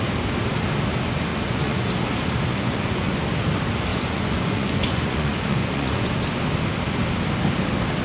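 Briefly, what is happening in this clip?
A steady, even rushing hiss with no pitch to it, unchanged throughout.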